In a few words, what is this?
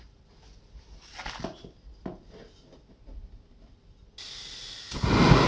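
gas torch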